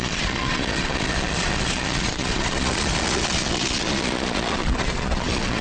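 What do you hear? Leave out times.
CSX freight train of tank cars rolling past close by: a loud, steady rumble of steel wheels on the rails, with irregular clattering clicks.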